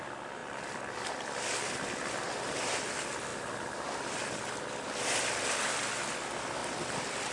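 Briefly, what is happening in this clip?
Open-sea water washing along a sailboat's hull with wind on the microphone.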